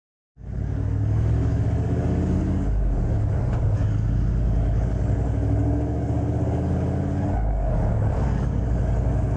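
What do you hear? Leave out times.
Toyota Land Cruiser 79 Series 4.5-litre turbo-diesel V8 pulling away and driving on, heard through its twin 3-inch stainless steel mandrel-bent exhaust.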